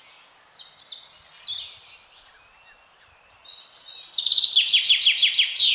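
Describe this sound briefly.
Several small songbirds chirping and singing in a steady chorus of short high calls.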